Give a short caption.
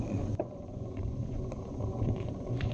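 Steady low rumble of riding a bike, picked up by a handlebar-mounted action camera: wind on the microphone and road noise.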